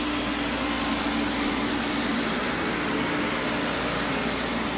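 A heavy diesel engine running steadily, an even drone with no change in speed.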